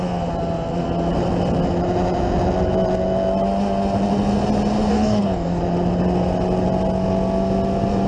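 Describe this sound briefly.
Formula Ford 1600 race car's Ford Kent four-cylinder engine running hard, heard from on board, over heavy wind rush. Its pitch climbs slowly and jumps abruptly several times as the driver changes gear.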